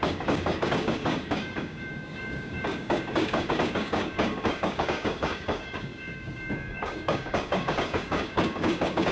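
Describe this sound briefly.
Metro Trains Melbourne suburban electric train passing over a level crossing where it crosses tram tracks.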